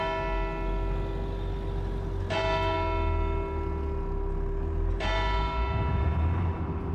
Aalst, België - Aalst bells
The Aalst church bells and terrible distant sound of the local market (but all the city is like that).